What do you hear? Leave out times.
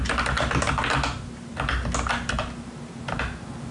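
Computer keyboard typing, faint, in bursts of keystrokes separated by short pauses.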